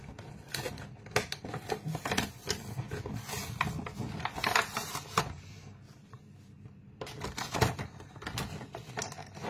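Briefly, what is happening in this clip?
Toy blister pack being torn open by hand: cardboard backing ripping and clear plastic crackling, in irregular bursts of crackles and snaps.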